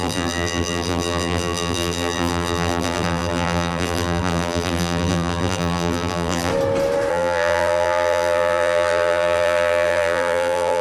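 Train running with a steady rumble and rattle, heard from aboard a moving car. About seven seconds in, the train's whistle sounds as a chord of several steady tones and is held for about five seconds.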